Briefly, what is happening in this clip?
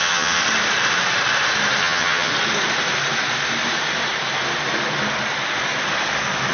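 Electric model trains running on a model railway layout: a steady rolling and running noise with a faint low hum.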